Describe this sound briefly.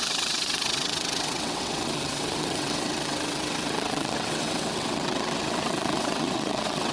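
Eurocopter EC145 helicopter's twin turbines and main rotor running on the ground.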